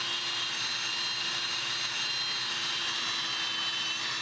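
Drill spinning a foam buffing pad at high speed, working automotive buffing compound into the clear coat of a wooden longboard deck: a steady, high-pitched motor whine over an even hiss.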